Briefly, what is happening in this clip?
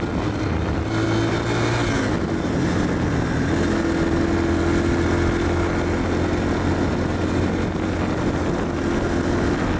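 Yamaha TT-R230 dirt bike's air-cooled single-cylinder four-stroke engine running under way on a gravel road, its pitch rising and falling several times with throttle and gear changes.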